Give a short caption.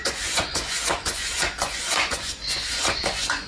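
A tarot deck being shuffled by hand: a quick, irregular run of soft clicks and slaps of card against card.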